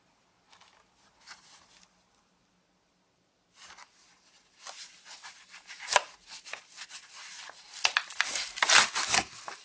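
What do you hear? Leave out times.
Cardboard backing and clear plastic blister of a toy car package being torn open and crinkled by hand, with sharp snaps and crackles.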